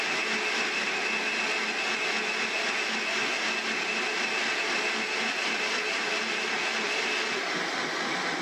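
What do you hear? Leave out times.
Countertop jug blender running steadily at full speed, puréeing gazpacho vegetables (tomato, cucumber, onion) with a steady high-pitched motor whine.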